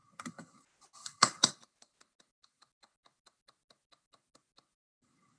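Sharp clicks and knocks close to the microphone, loudest about one and a half seconds in, then a regular run of faint ticks about five a second that fades and stops near the end.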